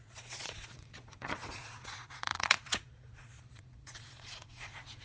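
Pages of a paperback picture book being turned and handled: paper rustling, with a few crisp snaps of the page about two and a half seconds in and softer rustling towards the end.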